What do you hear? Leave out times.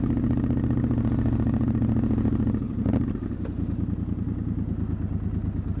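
Triumph Scrambler 1200 XC's 1200 cc parallel-twin engine running under way, the throttle opened and closed several times so the engine note rises and drops back.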